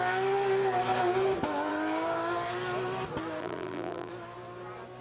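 Porsche 911 GT3 rally car's flat-six engine revving hard as the car accelerates out of a corner, its pitch rising steeply at first and then climbing slowly. Two sharp gear changes about one and a half and three and a half seconds in, and the engine fades as the car pulls away.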